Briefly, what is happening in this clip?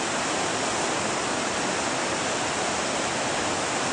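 Fast mountain stream rushing over rocks and small cascades: a loud, steady rush of water that does not change.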